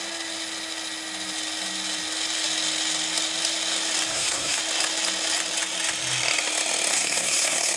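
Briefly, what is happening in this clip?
Toy robot's small electric motor and gear train running on a test, a steady whir with gear chatter over it; the toy's gears are freshly rebuilt and replaced.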